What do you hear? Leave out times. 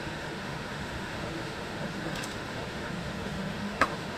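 Plastic containers being handled on a hard floor: light rustles and taps over a steady background hiss.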